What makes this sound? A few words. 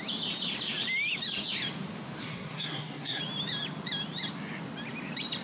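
bird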